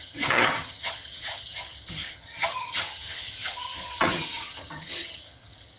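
Wooden spoon stirring and scraping bulgur as it toasts and sizzles in a pot, in short repeated strokes. Sharper knocks of the spoon against the pot come about half a second in and again around four seconds.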